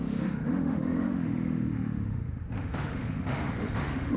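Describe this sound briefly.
Dirt bike engine running at low revs, with scattered light clatter.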